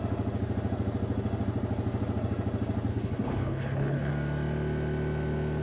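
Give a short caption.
Yamaha Grizzly 700 ATV's single-cylinder engine, running steadily under load while it drags a strapped log.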